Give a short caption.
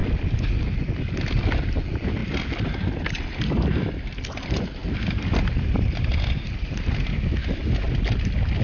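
Wind buffeting the microphone on a moving mountain bike, with many small knocks and rattles from the bike rolling over rough trail.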